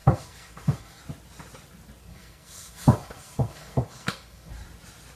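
Small toy basketball dropped and bouncing on the floor twice. Each time it makes a few knocks that come quicker and quieter as the bounce dies away.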